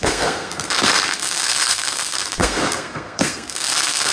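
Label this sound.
firework cake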